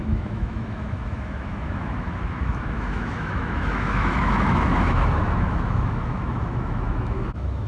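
Street traffic noise, with a vehicle passing that swells and fades in the middle.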